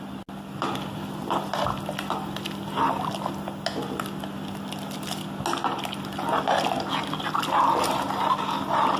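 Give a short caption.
Steel ladle stirring rice and vegetables through hot water in an aluminium pressure cooker: liquid sloshing, with the ladle knocking against the pot's sides, over a steady low hum.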